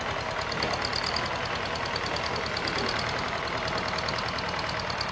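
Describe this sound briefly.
Farmall Super C tractor's four-cylinder engine running steadily as it drags loose dirt back and forth.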